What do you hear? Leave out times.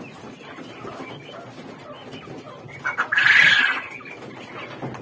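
Caged quail calling: two loud calls over low background noise.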